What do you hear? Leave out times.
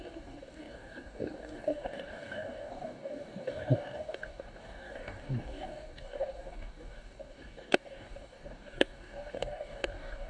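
Water gurgling and sloshing in shifting swells.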